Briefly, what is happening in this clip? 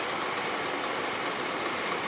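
Steady, even background hiss with no distinct clicks or other events.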